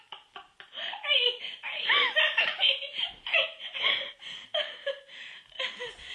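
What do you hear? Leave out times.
People laughing: a run of quick, faint giggling pulses.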